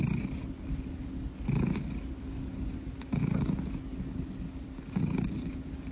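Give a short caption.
Domestic cat purring contentedly while being stroked.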